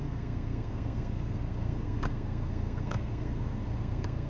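Skoda Superb's 1.9 TDI four-cylinder diesel idling, a steady low rumble heard from inside the cabin. Two light clicks come about two and three seconds in.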